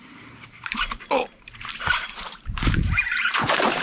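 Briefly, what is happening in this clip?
A hooked fish thrashing and splashing at the water's surface as it is fought in to the bank. After a quiet start.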